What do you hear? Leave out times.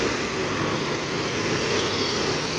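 Busy street traffic, with motorcycles and cars passing close by, making a steady, fairly loud rush of engine and tyre noise.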